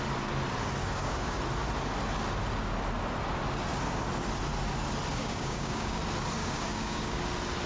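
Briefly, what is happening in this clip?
City street traffic: vehicle engines running with steady road noise.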